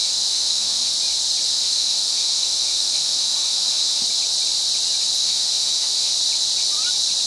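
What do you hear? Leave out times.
Steady, high-pitched drone of insects, with a few faint short chirps here and there.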